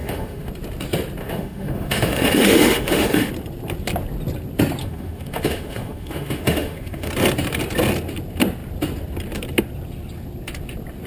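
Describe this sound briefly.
Wind and water noise on a Merit 25 sailboat under way, with scattered knocks and clicks of lines and deck hardware as the sheets are hauled and worked.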